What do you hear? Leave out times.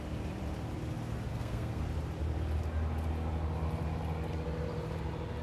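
A boat's engine running steadily with a low, even hum.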